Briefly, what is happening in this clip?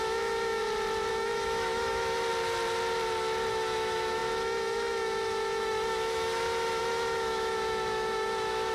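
FPV racing quadcopter's brushless motors and propellers whining steadily, heard close through the drone's onboard camera microphone, the pitch wavering slightly.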